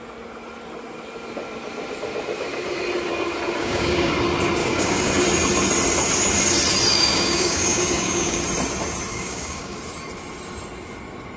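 NS double-deck train passing on the near track: the rolling noise of its wheels on the rails builds up, peaks as it goes by with a faint high whine, then fades as it pulls away.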